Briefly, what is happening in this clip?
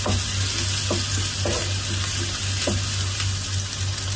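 Chopped onions sizzling steadily in hot ghee in a non-stick wok as they fry toward light brown, with a wooden spatula scraping and knocking against the pan now and then. A steady low hum runs underneath.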